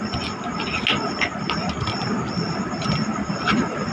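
Light clicks and taps of a plastic torch housing being handled as its cover is fitted, with one sharper click about a second in.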